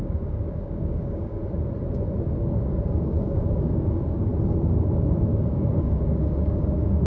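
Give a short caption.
Steady low road and engine rumble inside a vehicle's cabin while it drives at expressway speed.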